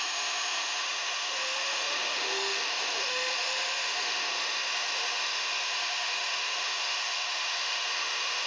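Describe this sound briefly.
Milling machine spindle running a slitting saw, first a steady whirr.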